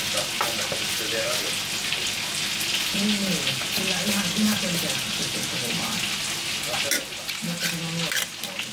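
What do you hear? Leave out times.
Pastry brush spreading oil over dimpled bread dough, a soft wet swishing that swells and fades with the strokes. Scattered small clicks come as the brush is dipped into and tapped against a small steel cup.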